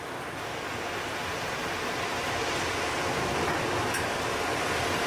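Steady rushing noise of a freight train standing at a station after braking to a stop, slowly growing a little louder: the EH200 electric locomotive's cooling blowers running at standstill.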